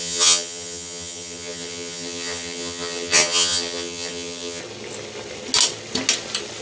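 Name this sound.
cooking pot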